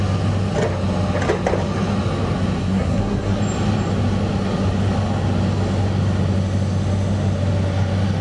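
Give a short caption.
Komatsu PC200 excavator's diesel engine running with a steady low drone, easing off and building back up a couple of times as it works.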